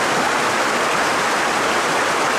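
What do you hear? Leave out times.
Fast, shallow stream rushing over stones: a steady water noise.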